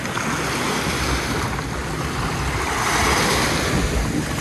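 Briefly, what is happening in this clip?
Small waves washing onto a sandy beach, with wind on the microphone.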